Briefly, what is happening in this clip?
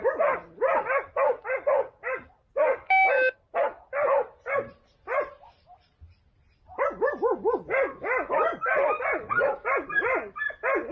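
Hunting dogs barking steadily in rapid, repeated barks while on wild boar in a citrus orchard.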